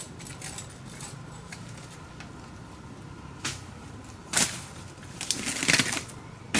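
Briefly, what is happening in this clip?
Dry bamboo and palm leaf litter crackling and crunching underfoot and in hand: scattered small crackles.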